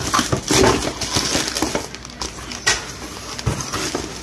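Plastic shrink-wrap being pulled off a cardboard box and the box flaps opened: irregular crinkling and rustling with a few sharp knocks, loudest about a second in.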